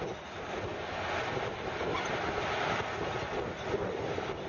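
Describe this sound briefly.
Caterpillar D6D crawler dozer working rock, its diesel engine running under load while the steel tracks clank and the blade scrapes and breaks the ground.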